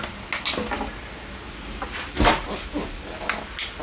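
A few faint, sharp clicks: two close together about half a second in, a duller thump about halfway, and two more clicks near the end.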